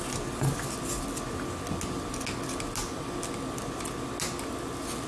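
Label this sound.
repair tools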